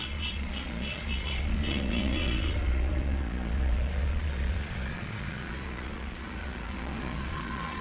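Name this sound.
motor vehicle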